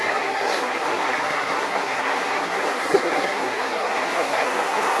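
Battery-powered toy train running along plastic track, over a steady din of background voices. A brief knock comes about three seconds in.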